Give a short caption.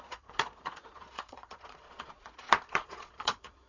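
Box of a collectible figure being opened and unpacked by hand: irregular clicks, taps and crinkles of the packaging.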